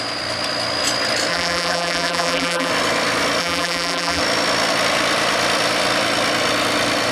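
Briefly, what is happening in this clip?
John Deere 6030's turbocharged 531 cubic inch diesel engine running steadily under load while pulling a field cultivator.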